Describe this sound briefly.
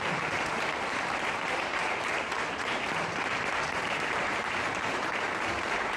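An audience applauding in a long, steady round of clapping.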